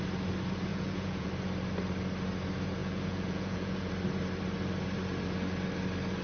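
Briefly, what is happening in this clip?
Diesel engine of a refuse truck running steadily with the hum of the hydraulics driving its truck-mounted crane, which is lifting an underground waste container out of the ground.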